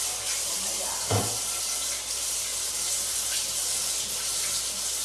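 A steady hiss of running water in a kitchen, with a single sharp knock about a second in.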